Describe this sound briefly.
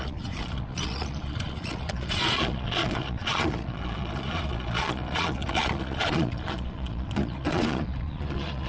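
Traxxas TRX4 RC rock crawler's electric motor and gears whining in short spurts, with sharp clacks and knocks as its tyres and chassis hit the rocks while it tips onto its side.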